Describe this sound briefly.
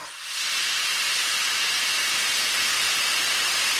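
Steam hissing steadily from a GWR 6400 class pannier tank locomotive standing at a platform.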